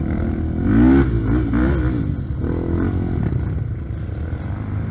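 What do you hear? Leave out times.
Trail motorcycle engines revving up and down in short bursts over rocks and roots: mainly the Honda XR 250 Tornado built up to 300 cc, a single-cylinder four-stroke.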